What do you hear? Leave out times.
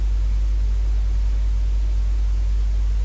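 A steady low hum with a layer of hiss, unchanging throughout.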